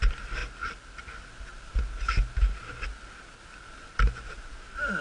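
Knocks and scuffs of a lead climber's hands and shoes on the holds and wall, the loudest a sharp knock just after the start, with more around two and four seconds in. Near the end comes a brief grunt.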